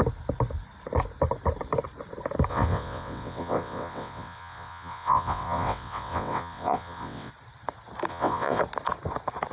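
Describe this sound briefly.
Cotton flag being folded by hand: irregular cloth rustles and light, sharp snaps as the fabric is pulled taut and creased, over a low rumble.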